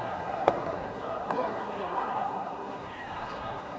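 Granite curling stones colliding on a peel shot: one sharp clack a little under half a second in as the delivered stone strikes the guard, then a second, fainter knock.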